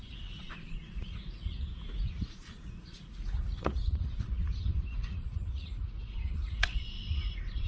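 Wind rumbling on the microphone with birds chirping, and two short sharp clicks, one about three and a half seconds in and one near the end.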